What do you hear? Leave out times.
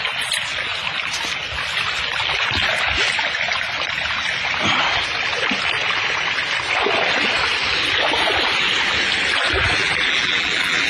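Muddy rainwater running along a field trench, with scattered knocks.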